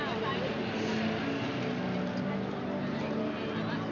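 Busy city street ambience: road traffic passing, including a motor scooter, with the voices of passers-by.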